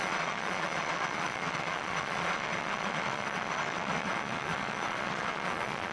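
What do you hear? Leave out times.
Vienna ULF low-floor tram pulling out of an underground station and running off down the tunnel.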